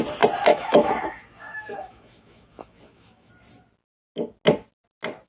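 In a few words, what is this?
steel rod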